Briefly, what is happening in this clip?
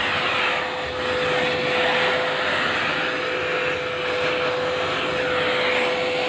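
AmazonBasics wet-and-dry vacuum cleaner running with a steady motor whine. Its all-purpose brush nozzle sucks over a surface, and the rushing airflow swells and dips as the brush moves.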